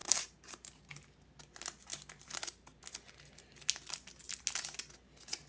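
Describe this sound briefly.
Foil wrapper of a Magic: The Gathering set booster pack crinkling and tearing as it is handled and opened.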